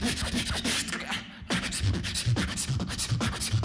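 A beatboxer performing through a handheld microphone and PA: a fast, dense rhythm of sharp percussive hits over deep bass tones. The rhythm breaks off briefly about one and a half seconds in, then drops back in.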